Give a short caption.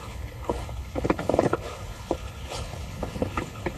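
A wooden spatula stirring and scraping chicken pieces, onions and masala powder in a metal pan as they fry, with sizzling and irregular scrapes and knocks against the pan.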